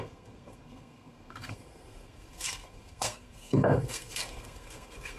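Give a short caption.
A wooden molding flask set down on a wooden molding board with a few sharp wooden knocks.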